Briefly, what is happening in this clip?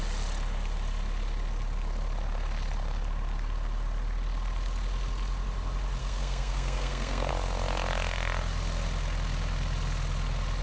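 Piper PA-28-140 Cherokee's four-cylinder Lycoming engine and propeller running steadily, heard from inside the cockpit.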